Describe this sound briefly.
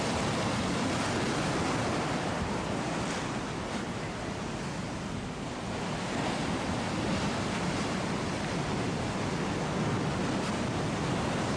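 Wind blowing hard across the microphone over choppy river water, with waves breaking and splashing, and a few brief louder surges.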